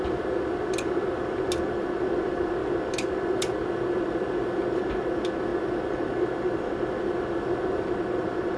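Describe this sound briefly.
Steady hum and whir of bench test equipment cooling fans, with a few faint, sharp clicks scattered through it.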